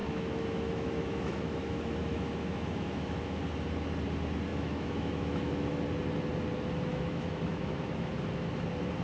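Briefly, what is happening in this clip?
Cabin sound of a Gillig low-floor city bus driving: the engine and drivetrain drone steadily with a whine held at one pitch.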